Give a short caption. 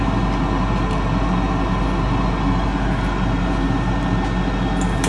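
Steady hum and fan noise from soldering rework equipment (board preheater and hot-air station) running at the bench.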